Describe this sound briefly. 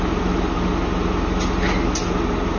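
KAI BB303 diesel-hydraulic locomotive running past.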